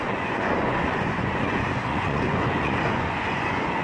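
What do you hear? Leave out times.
SNCF Intercités passenger coaches rolling past at speed.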